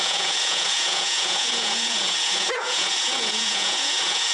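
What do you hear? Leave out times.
Breville Control Grip immersion blender, set on speed 6 with its chopper bowl, pureeing peaches and chili peppers.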